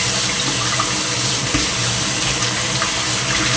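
Kitchen tap running steadily into a glass bowl of water in a stainless-steel sink, with hands kneading and squeezing wheat dough in the water to wash the starch out of it for seitan.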